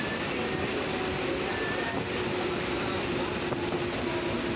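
Electric suburban EMU train running along the track, heard through its open doorway: a steady rumble and rush of wheels on rail, with a steady hum from about half a second in.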